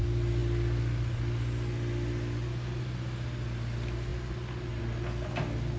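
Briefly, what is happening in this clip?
Diesel engine of a long-reach excavator on a floating pontoon running steadily.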